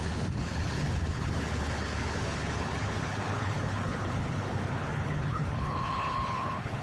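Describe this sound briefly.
Ford LTD Crown Victoria sedan's engine running steadily as the car pulls away.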